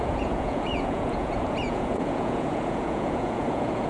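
Steady outdoor background hiss with a few short, faint bird chirps about half a second in and again near the middle.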